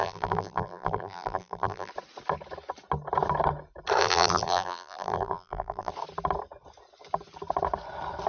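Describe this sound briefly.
Irregular scraping and rustling as leaves and branches brush against a pole-mounted 360 camera carried through dense bush, with handling noise on the pole.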